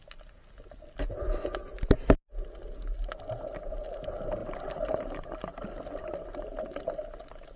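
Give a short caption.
Muffled underwater sound picked up by a submerged camera: a steady watery hum, broken by sharp knocks now and then.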